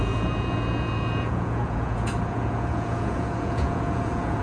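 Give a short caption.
Inside the cab of an Odakyu 8000 series electric train running and slowing into a station.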